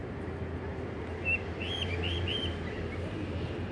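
Four short, high chirps in quick succession starting about one and a half seconds in, the first the loudest, over a steady low hum.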